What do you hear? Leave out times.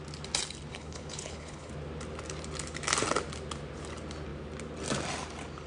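Foil wrapper of a Panini Chronicles basketball card pack crinkling and tearing as it is opened by hand, with three short, sharp crackles.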